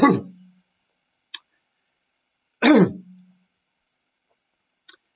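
A man's short wordless vocal sounds, twice, about three seconds apart, each falling in pitch, like a throat-clearing hum. Two faint clicks come between them and near the end.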